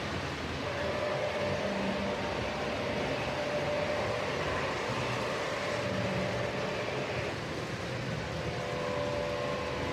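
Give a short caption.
O-gauge model trains running on the layout track: a steady whir and rumble of motors and wheels on the rails.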